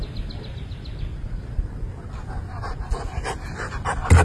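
A puppy running up close over pavement. Its footfalls and breathing grow louder over the last couple of seconds, ending in two loud thumps right at the microphone.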